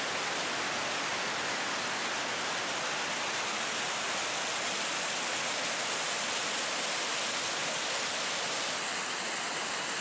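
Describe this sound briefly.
Mountain stream cascades and a waterfall rushing loudly and steadily, with the tone of the water noise shifting abruptly a few times.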